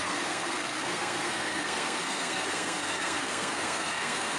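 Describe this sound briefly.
MAN Roland 705 five-colour sheet-fed offset printing press running in production: a loud, steady mechanical din with a constant hiss.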